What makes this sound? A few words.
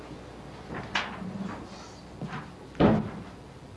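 knock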